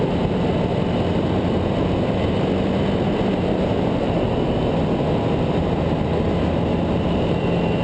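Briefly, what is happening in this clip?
Ducati Hypermotard 796's air-cooled L-twin engine running at steady revs while cruising at about 60 mph, buried in a heavy, even rush of wind and road noise.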